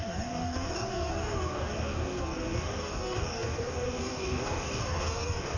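Brushless electric RC speedboat running on the water, its motor whine wavering up and down in pitch.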